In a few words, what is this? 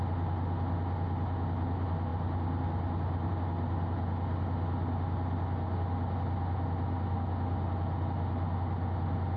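diesel locomotive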